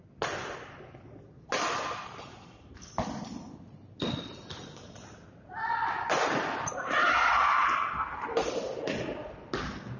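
Badminton rackets striking a shuttlecock during a fast doubles rally: a string of sharp hits one to two seconds apart, each echoing in the large hall, with players' voices calling out in the second half.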